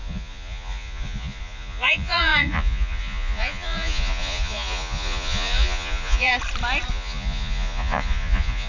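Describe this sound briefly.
Shallow stream water running and splashing around inner tubes drifting downstream, with a steady low rumble on the action camera's microphone.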